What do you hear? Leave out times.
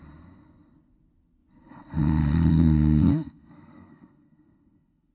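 A person snoring deeply and regularly.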